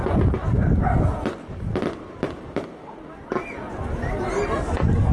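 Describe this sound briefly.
Fireworks display.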